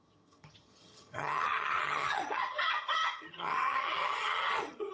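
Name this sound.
human voice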